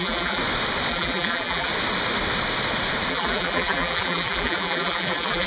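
Steady rushing of water from an ice-covered waterfall, an even, unbroken hiss.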